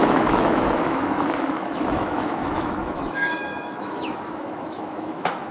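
A car driving past and away over a cobblestone street, its tyre noise loudest at the start and fading. Short high chirps come later, and a sharp click sounds near the end.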